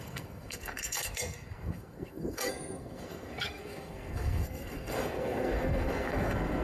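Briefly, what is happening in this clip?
Used engine oil pouring in a steady stream from a tractor's oil pan into a metal drain basin. A few sharp clicks and knocks are heard later on.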